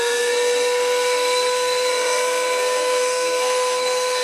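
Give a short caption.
Table-mounted wood router switched on, its motor spinning up with a quickly rising whine that settles into a steady high whine.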